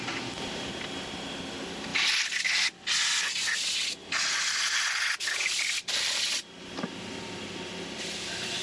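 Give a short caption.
Machine-shop noise with a low hum during the hoist lift.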